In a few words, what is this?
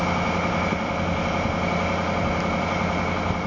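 diesel locomotive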